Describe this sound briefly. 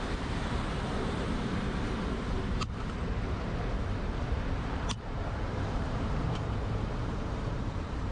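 Busy city street traffic, a steady loud rumble of passing motor vehicles heard from a moving bicycle.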